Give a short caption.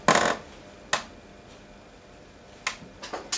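Scattered clicks and clatters of metal hand tools being handled and sorted through to pick out a larger Torx driver.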